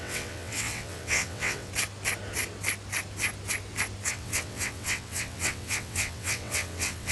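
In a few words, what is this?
nut and bolt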